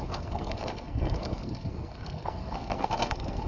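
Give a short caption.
Mountain bike descending a rough dirt trail at speed: steady wind and trail rumble on the camera mic, with frequent clicks, knocks and rattles from the bike over bumps.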